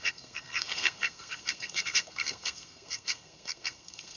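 A pig wallowing in a shallow mud puddle: faint, irregular little splashes and squelches of muddy water, several a second.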